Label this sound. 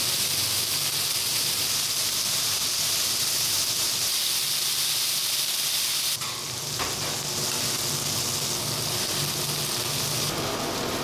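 griddle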